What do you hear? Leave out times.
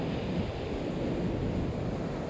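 Rough ocean surf surging and breaking over the rocks below, a continuous rush that swells and eases, with wind buffeting the microphone.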